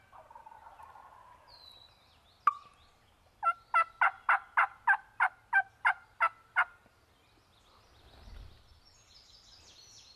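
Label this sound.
turkey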